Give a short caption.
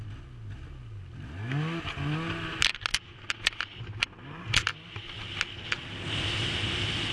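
Snowmobile engine idling with a wavering pitch.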